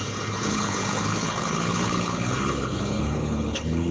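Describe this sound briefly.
Truck air horn sounding two short toots.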